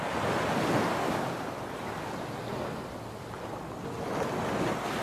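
Ocean surf breaking and washing up a sandy beach, a steady rush of waves that swells about a second in and again near the end.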